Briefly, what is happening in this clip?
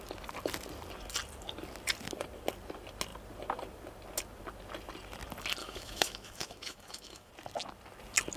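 Close-miked eating: a person biting and chewing braised chicken adobo by hand, with wet mouth sounds and scattered sharp clicks.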